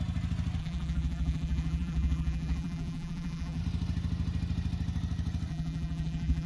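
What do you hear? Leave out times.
Freshly rebuilt 1981 Ducati 900 Mike Hailwood Replica's 864 cc desmo V-twin engine.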